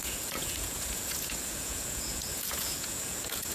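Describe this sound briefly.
Steady high-pitched chorus of night insects, with scattered short clicks and snaps from the dry firewood.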